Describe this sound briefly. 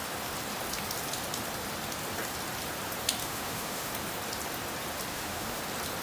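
Steady rain falling, with a few sharp taps.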